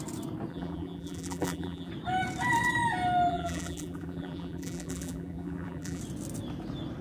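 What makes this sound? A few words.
rooster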